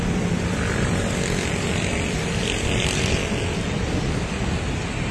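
Steady wind noise on the microphone, a low rumble with a hiss above it.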